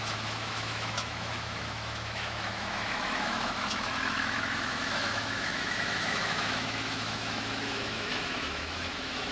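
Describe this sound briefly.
Heavy diesel earthmoving machinery running steadily.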